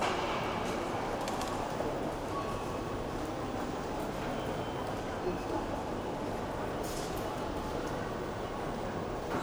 Berlin, Friedrichstr., bookstore - christmas bookstore
surprisingly less crowded bookstore, about 2h before closing time
(Sony PCM D50)